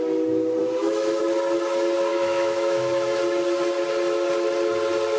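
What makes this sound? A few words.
steam whistle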